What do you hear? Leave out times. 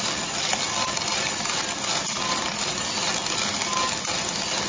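600 g of green coffee beans clattering and rattling continuously as they tumble in a 3 kg Mill City roaster's rotating drum, turning at about 40 rpm. The sound is steady throughout.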